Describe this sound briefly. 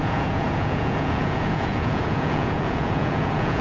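Scania L94UB bus's five-cylinder diesel engine working hard at steady motorway speed, heard from inside the saloon together with road and tyre noise.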